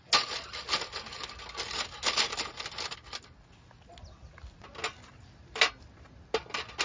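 A quick run of clicking and clattering from small hard objects being handled, lasting about three seconds, then a few separate clicks.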